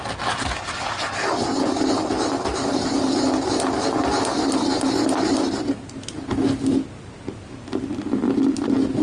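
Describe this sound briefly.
Toilet brush scrubbing the inside of a porcelain toilet bowl in sudsy cleaner: wet, scratchy bristle scrubbing.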